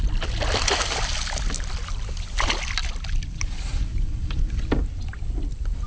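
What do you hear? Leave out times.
Wind rumbling on the microphone over water.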